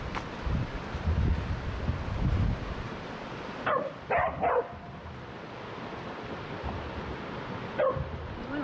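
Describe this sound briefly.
A dog barking in short bursts.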